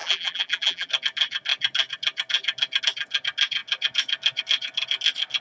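A rapid, even clicking, about ten clicks a second, with a steady high ring running through it; it starts suddenly.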